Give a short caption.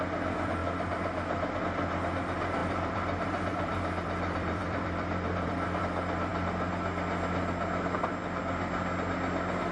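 Interior running sound of a JR 201 series electric train, heard inside a motor car.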